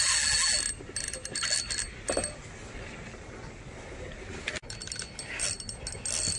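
Daiwa spinning reel being cranked by hand, its gears whirring and clicking in short spells. It opens with a loud hiss lasting about a second.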